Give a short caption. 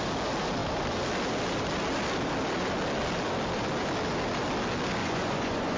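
Motorcycle running along a city street, its engine hum buried under steady wind rushing over the rider-mounted camera's microphone.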